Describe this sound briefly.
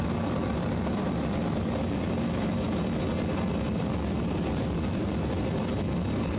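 Airbus A321 jet engines and airflow heard inside the cabin from a window seat over the wing, as the airliner climbs after takeoff. A loud, steady, even rumble with a faint hum on top, unchanging throughout.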